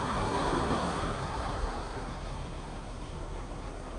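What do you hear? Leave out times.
Surf breaking and washing up a beach as a steady rushing wash.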